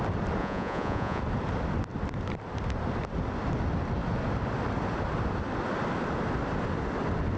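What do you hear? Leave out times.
Heavy hurricane-driven surf crashing and churning around wooden pier pilings, a continuous rush of breaking water, with strong wind buffeting the microphone.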